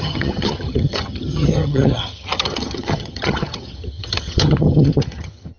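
Irregular knocks and slaps of fish and line being handled over the side of a wooden fishing boat, loudest in a cluster near the end, with indistinct voices in between.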